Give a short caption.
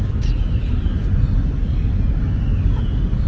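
Steady low outdoor rumble.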